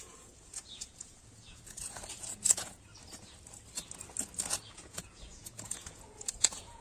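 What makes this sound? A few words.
rooster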